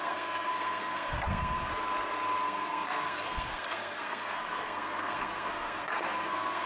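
Angel stainless-steel twin-gear juicer running with a steady hum as carrot pulp is pressed into its feed chute with a plunger. A few sharp knocks, the loudest about five and a half seconds in.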